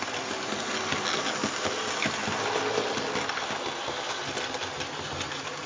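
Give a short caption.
H0-scale Märklin E41 electric locomotive and coaches running on Märklin K-Track laid on a single Zeon-kasei SANDAM CZ-12 sound-insulating sheet.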